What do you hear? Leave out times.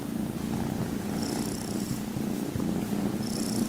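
Kittens purring steadily.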